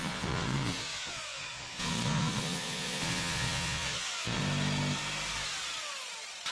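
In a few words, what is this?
power tool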